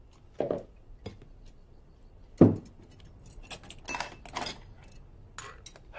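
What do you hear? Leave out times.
Mealtime table sounds.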